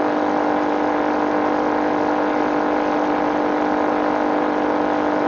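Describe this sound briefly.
A steady hum of one fixed pitch that does not change, with no clicks or knocks standing out above it.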